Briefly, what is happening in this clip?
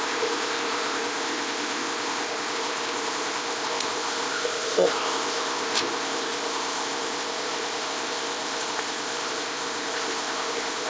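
Steady rush of a stream flowing through a rocky channel.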